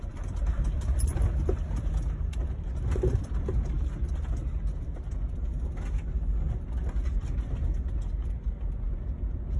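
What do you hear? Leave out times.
A Jeep driving slowly over a rough gravel road, heard from inside the cab.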